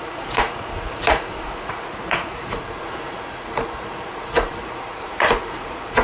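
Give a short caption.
Kitchen knife chopping soaked, rehydrated mushrooms on a chopping board.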